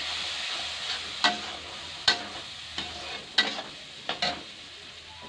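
Onion-and-spice masala frying in a metal kadhai while a metal ladle stirs it, sizzling steadily with several sharp scrapes and knocks of the ladle against the pan. The sizzle fades gradually as the masala is fried down with a little water.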